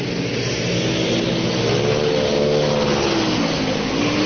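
Traffic passing on the road below, with one motor vehicle's engine rising in pitch as it accelerates and then falling away, loudest about halfway through, over a steady low rumble of traffic.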